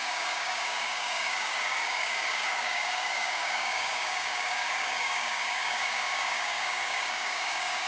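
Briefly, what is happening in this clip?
Handheld hair dryer running steadily, blowing on hair: an even rush of air with a high whine in it.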